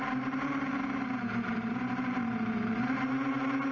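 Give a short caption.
TBS Discovery quadcopter's motors and propellers whining, heard from the onboard camera; the pitch keeps rising and falling as the throttle changes, with a few deep dips and climbs back up.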